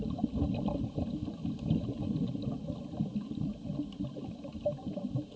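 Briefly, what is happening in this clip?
Underwater ambience picked up through a camera housing on a reef dive: a steady wash of water noise full of fine crackles, swelling and easing.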